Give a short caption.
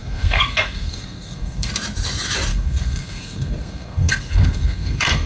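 Irregular small clicks, taps and scrapes of plastic model-kit parts and hobby tools being handled on a work surface, with a few sharper clicks among them.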